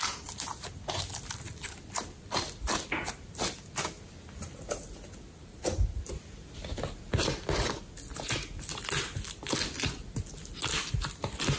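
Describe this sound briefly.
Slime and modelling clay squeezed and pressed by hand.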